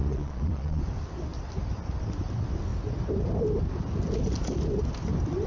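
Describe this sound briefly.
Wind rumbling on the microphone of a camera riding on a moving bicycle, with a wavering low hum over it and traffic noise beneath.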